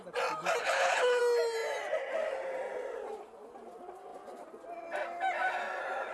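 A rooster crowing loudly, starting about half a second in and lasting a couple of seconds, with clucking around it and another call near the end.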